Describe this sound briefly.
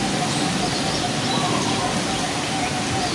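Steady outdoor background noise with faint, repeated bird chirps throughout.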